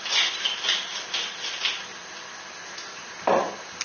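Wooden pepper mill being twisted over fish fillets, a rasping grind about twice a second that stops about two seconds in. Near the end there is a single knock and a sharp click as the mill is set down on the worktop.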